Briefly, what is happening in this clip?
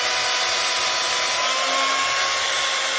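Mafell LS103 chain mortiser running steadily as its chain cuts a mortise in an oak beam.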